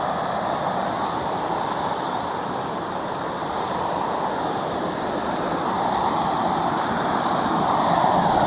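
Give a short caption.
Waterfall pouring over a rock ledge and rushing across a flat sandstone bed in a steady rush of water, swollen and running high.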